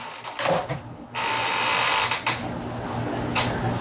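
A knock, then from about a second and a half in a small round desk air-circulator fan running with a steady rush of air and a low motor hum.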